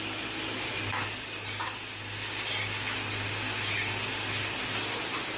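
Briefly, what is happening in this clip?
Mushrooms and onion sizzling in butter in a wok while a steel spatula stirs them, with a few sharp clinks and scrapes of the spatula against the pan. A steady low hum runs underneath.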